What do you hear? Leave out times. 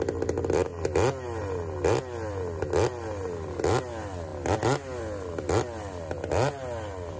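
Pioneer P38 chainsaw with a hand-filed full-house chain. It runs steadily.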